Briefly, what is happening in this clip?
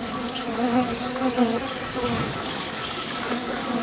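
Flying insects buzzing, a wavering drone that swells and fades repeatedly.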